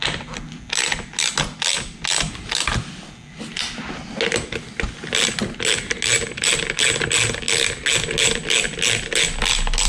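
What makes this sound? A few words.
ratchet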